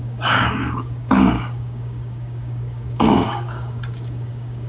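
A man coughing twice, about two seconds apart, after a softer sharp breath, while eating very spicy noodles; a steady low hum runs underneath.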